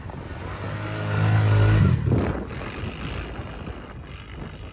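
Kawasaki Brute Force ATV engine revving as the quad ploughs through deep snow, building to its loudest at about two seconds as it passes close by, then dropping away quickly.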